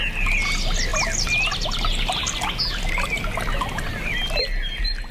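A chorus of many small birds chirping and twittering in quick, overlapping calls over a steady rush of running water, fading down near the end.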